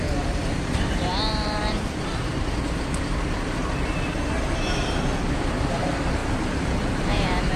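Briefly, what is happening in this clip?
Steady rumble of street traffic, with short snatches of voices now and then.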